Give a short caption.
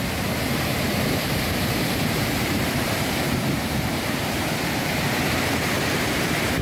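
River rapids rushing over rock ledges and small falls: a loud, steady rush of water.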